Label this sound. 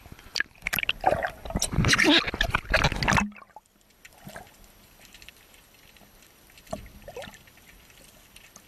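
water splashing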